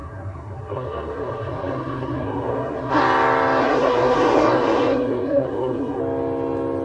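Multi-chime train-style air horn sounding one long chord of several steady notes for about six seconds. It grows louder in the middle, then cuts off suddenly. A low steady rumble runs underneath.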